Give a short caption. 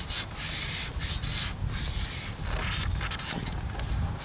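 Wind rumbling on the microphone, with bursts of rustling hiss coming and going and a couple of small clicks.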